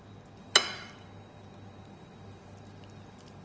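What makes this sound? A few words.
spoon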